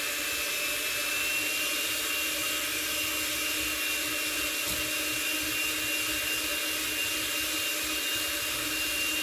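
Electric mixer running steadily, beating eggs and sugar for a génoise sponge until they foam up and rise.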